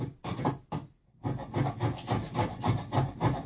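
A hand-held abrasive tool scraped back and forth over an oak board: a few separate strokes with short pauses, then about four quick strokes a second from about a second in.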